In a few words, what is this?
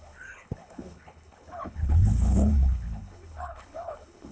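car engine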